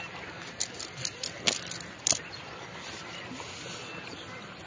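A wet nylon cast net being handled on concrete while the catch is picked out of it: a quick run of short clicks, scrapes and rustles in the first half, the loudest about one and a half seconds in, then only a faint steady hiss.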